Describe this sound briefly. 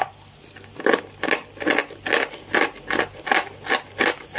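A person chewing a mouthful of edible natural chalk.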